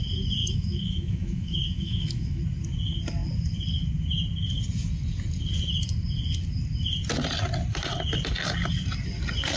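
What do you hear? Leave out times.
A steady series of short high chirps over a low rumble.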